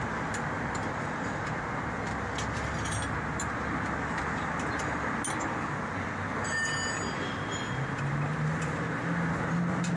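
Scattered small metallic clicks and clinks of hand wrenches on a truck engine's accelerator linkage, over a steady background rumble. A low steady hum comes in near the end.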